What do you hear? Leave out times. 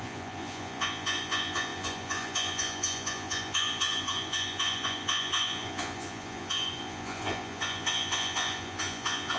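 Hand hammer striking a metal pump pipe guide.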